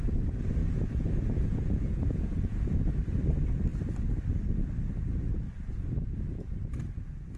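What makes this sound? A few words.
table fan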